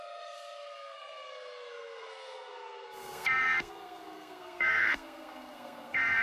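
Federal Signal Thunderbolt 1000 civil defence siren holding a steady multi-tone wail, then winding down with slowly falling pitch. Three short, loud buzzing data bursts about 1.3 seconds apart cut in over it, typical of the EAS end-of-message tones.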